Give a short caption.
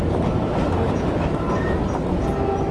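Philippine National Railways train running on the tracks: a steady, loud rumble that goes on without a break.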